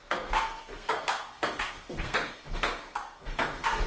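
Table tennis rally: a ping-pong ball clicking back and forth, striking the paddles and bouncing on the table, about two to three hits a second.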